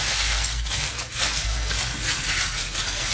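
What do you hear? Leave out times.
Aluminium foil crinkling and rustling as hands press and crimp it tightly around the rim of a baking pan to seal it.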